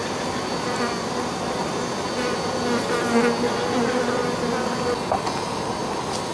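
A flying insect buzzing close by, wavering in pitch for a few seconds, then a single sharp click a little past halfway.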